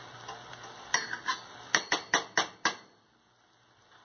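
A spoon knocking and scraping against a stainless steel pot while scooping cooked rice and split peas: a few light clicks, then a quick run of about six sharp taps.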